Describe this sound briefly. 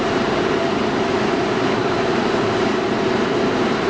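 Hydraulic spindle rotary veneer peeling lathe running steadily as it peels an okume log into thin face veneer: a continuous, unbroken machine noise with a constant hum through it.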